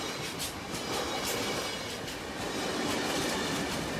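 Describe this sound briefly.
A freight train of tank wagons rolling past close by.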